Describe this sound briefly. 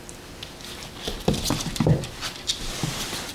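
Puppies' claws clicking and scrabbling on a wood-laminate floor as they play, with a few thumps.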